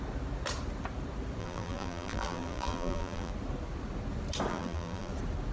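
A large chopping knife striking a thin wooden stick as it is trimmed: four sharp chops, unevenly spaced, with the last a little after the middle.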